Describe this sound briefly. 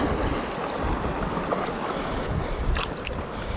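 Wind buffeting the microphone over small waves washing in the shallows, uneven and gusty.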